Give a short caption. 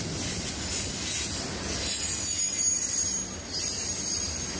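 Double-stack container well cars of a freight train rolling past at steady speed, wheels rumbling on the rails.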